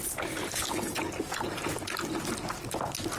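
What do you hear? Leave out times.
Close-miked eating sounds: chewing and wet mouth smacks of people eating biryani and tandoori chicken by hand, coming as irregular short clicks and smacks.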